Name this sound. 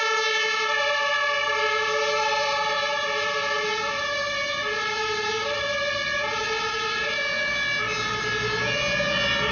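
fire engine siren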